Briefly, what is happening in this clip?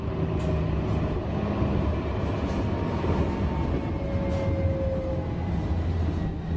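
A32 electric tram running, heard from inside the passenger car: a steady rumble of wheels on rail.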